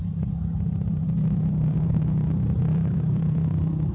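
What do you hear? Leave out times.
Steady low rumble that fills the whole track.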